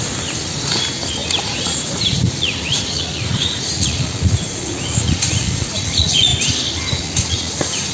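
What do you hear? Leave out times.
Outdoor ambience with small birds chirping throughout in many short falling notes, over a low, uneven rumble.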